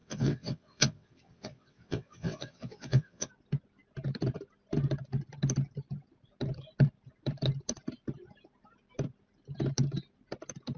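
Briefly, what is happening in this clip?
Typing on a computer keyboard: quick runs of keystrokes with short pauses between them, as commands are entered line by line.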